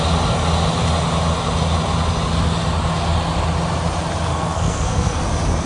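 Kubota DC60 rice combine harvester running under load as it cuts and threshes, a steady low engine hum with a dense even machine noise over it.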